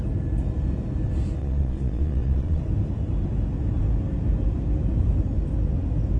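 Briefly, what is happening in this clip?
Steady low rumble of a passenger airplane's engines and airflow heard inside the cabin on the approach to land.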